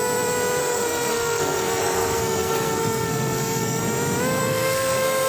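Small FPV quadcopter's brushless motors and propellers whining in flight, heard through the onboard camera over a rush of air. The whine sags slightly in pitch, then steps up about four and a half seconds in as the throttle rises.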